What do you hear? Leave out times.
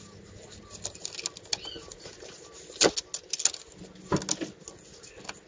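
Scattered metal clicks and clinks of hand tools and parts being handled.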